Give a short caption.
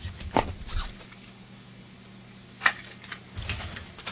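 Trading cards being handled off camera and slid into plastic sleeves and top loaders: scattered sharp clicks and soft rustles of plastic and card.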